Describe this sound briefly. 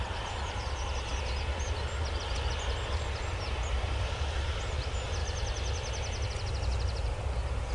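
Boeing 737-700 (USAF C-40B) twin jet engines running as the airliner rolls along the runway after landing.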